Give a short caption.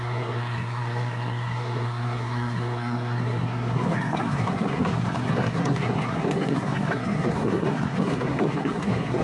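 Electric air pump of a vortex compost tea brewer humming steadily as it drives air up through PVC tubes into a barrel. Water gurgles and splashes as the brew rotates and aerates.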